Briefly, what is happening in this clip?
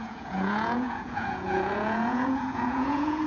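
Drift cars' engines revving up and falling back over and over as they slide through the turns, with tyres squealing and skidding on damp asphalt.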